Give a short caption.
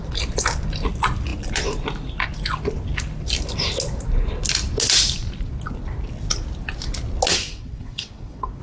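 Close-miked chewing of a garlic-butter prawn.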